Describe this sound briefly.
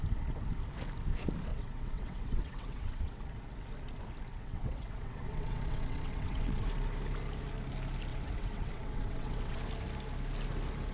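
Small motorboat under way: a low engine hum with water rushing along the hull and wind buffeting.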